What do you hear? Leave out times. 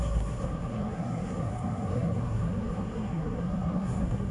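Inside a moving city bus: steady engine and road rumble with a faint drive whine.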